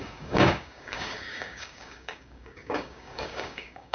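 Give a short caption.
Clothes being handled: soft, scattered rustling of fabric with a few light knocks.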